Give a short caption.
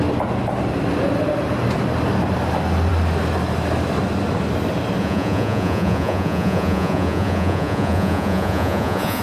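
Diesel train running, its engine making a steady low drone that shifts in pitch now and then.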